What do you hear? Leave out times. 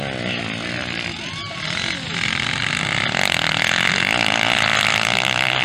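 Off-road motocross bike engines revving hard and shifting as the bikes race past, the engine note repeatedly climbing and dropping in pitch, sometimes with more than one bike at once.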